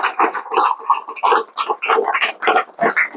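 Audience applauding: dense clapping at first that thins out into irregular, scattered claps.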